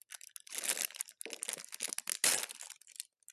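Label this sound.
plastic wrapper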